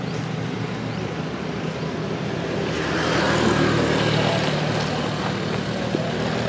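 A road vehicle passing, its noise swelling about three seconds in and then easing off, over a steady low hum.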